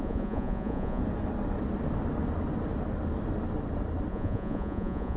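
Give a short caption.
Car driving through city streets: a steady low rumble of engine and tyre noise.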